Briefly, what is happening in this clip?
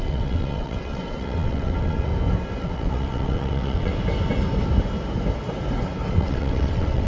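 Container freight train passing through the station: a steady, continuous rumble of the loaded wagons rolling over the track.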